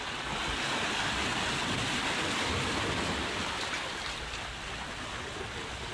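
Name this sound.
sea waves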